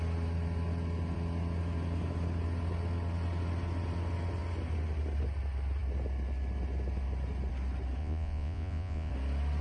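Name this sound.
outboard motor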